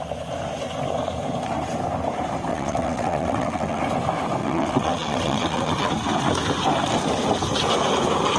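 SUV driving over a loose gravel and rock track toward the microphone, its engine running and stones crunching under the tyres, with wind buffeting the microphone. The noise grows a little louder as the vehicle comes close.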